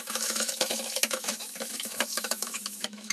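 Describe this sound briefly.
A bathroom washbasin being scrubbed and rinsed by hand: a cloth rubbing on the ceramic, water splashing and plastic parts knocking, with many quick clicks and rustles over a steady low hum.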